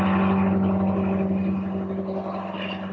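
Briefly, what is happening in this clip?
A motor's steady hum with a strong low tone.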